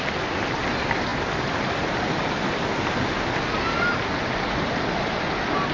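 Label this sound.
floodwater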